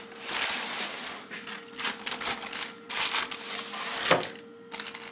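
Metal baking tray being slid into a hot oven: an uneven run of scraping and rattling against the oven shelf, with a sharp knock about four seconds in. A steady hum runs underneath.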